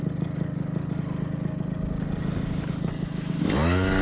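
Paramotor engine running at a steady idle with a fast, even firing beat, then revving up near the end, its pitch rising and getting louder.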